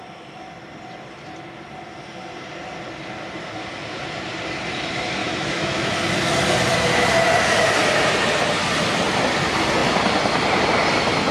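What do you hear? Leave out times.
Container freight train passing close by, its wagons and wheels running on the rails.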